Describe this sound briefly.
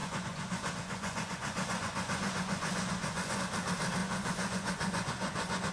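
Saddle-tank steam locomotive working hard up a grade, its exhaust beating in a quick, steady rhythm with steam hissing around the cylinders.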